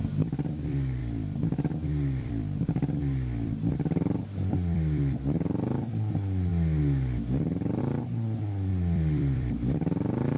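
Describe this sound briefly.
Ford Probe II 2.0 16v four-cylinder engine through a sport exhaust, revved in place. It idles steadily for a moment.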